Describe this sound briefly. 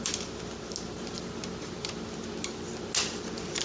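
A rubber band being stretched and wound around a tight bundle of flower stems: scattered soft snaps and clicks of the band and stems.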